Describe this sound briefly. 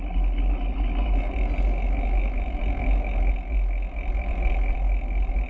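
Steady, heavy wind noise on the microphone of a camera riding on a moving bicycle.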